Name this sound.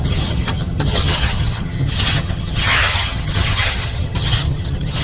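broom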